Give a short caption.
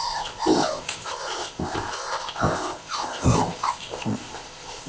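Samoyed puppies about four weeks old whining and yelping, a string of short cries that rise and fall in pitch, one after another, with a few light clicks among them.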